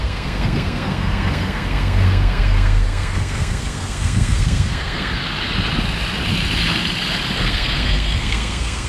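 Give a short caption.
Wind buffeting the microphone in uneven gusts.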